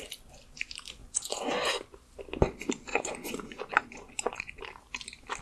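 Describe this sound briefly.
Close-miked chewing of a frozen rice-cake ice cream (Baskin-Robbins ice jeolpyeon with white bean paste): steady wet chewing with many short sharp mouth clicks throughout.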